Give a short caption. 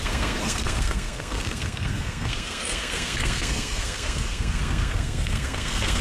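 Mountain bike descending a rough trail: wind buffeting the action camera's microphone, with the steady clatter and rattle of the bike and tyres over the ground.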